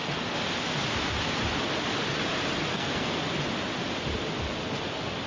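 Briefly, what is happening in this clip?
Ocean surf breaking against the foot of sea cliffs.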